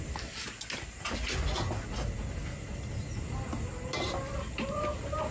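A chicken clucking in a run of short calls in the second half, with a few light clinks of a metal spatula against a wok.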